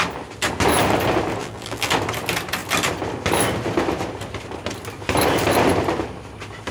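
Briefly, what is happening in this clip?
Fists in hand wraps landing on a heavy punching bag, a fast irregular run of thuds and slaps in flurries with short breaks.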